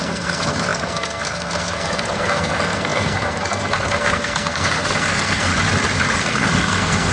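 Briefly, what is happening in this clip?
ARP EZ 100 single-shaft shredder running under load, its toothed rotor grinding scrap against the comb-edged counter-knife: a loud, continuous grinding noise with many small irregular cracks.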